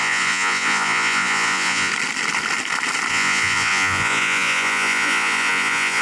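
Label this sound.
water splashing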